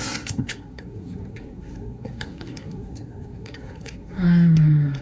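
A rustle with a few light clicks, then about four and a half seconds in a short hummed 'mm' from a person's voice, falling slightly in pitch.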